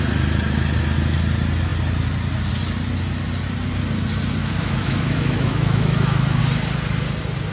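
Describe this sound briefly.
Steady low engine rumble, as from a motor vehicle running nearby, slowly fading, with a few faint soft clicks over it.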